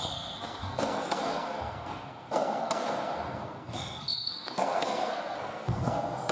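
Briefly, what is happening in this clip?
Squash57 (racketball) rally: racket strikes and the ball hitting the walls and floor, many sharp knocks in an irregular rhythm. Short high squeaks of shoes on the wooden floor and running footsteps come in between.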